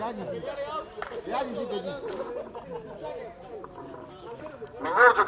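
Several people chatting at once in the background, overlapping voices at moderate level, with a louder man's voice starting to speak near the end.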